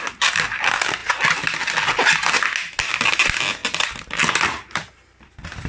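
Long latex modelling balloons being twisted and folded by hand, a dense run of rubbing and squeaky friction noise that stops about five seconds in.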